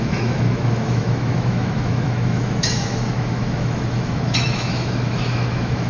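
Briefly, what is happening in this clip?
Steady low mechanical hum of a buffet restaurant's machinery and ventilation.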